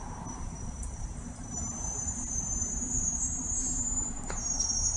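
Crickets trilling at night: several thin, very high steady trills overlap, one starting just after the opening and others joining partway through, over a low background rumble.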